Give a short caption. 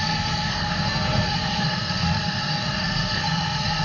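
Shop vac running steadily with a small detail nozzle, sucking debris out of a car's sunroof tracks.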